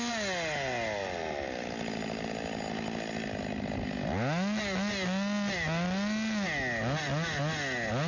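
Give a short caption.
Gas chainsaw felling a tree trunk. The engine runs at high revs and bogs down again and again as the chain bites into the wood, recovering each time.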